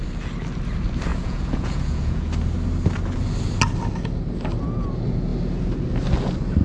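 Motorcycle engine running steadily with wind buffeting the microphone. Near the end the engine picks up into a louder, rapid pulsing.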